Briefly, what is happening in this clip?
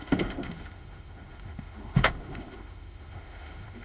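Wind rumbling on the microphone over water noise around a small drifting boat. A few short, sharp knocks break in.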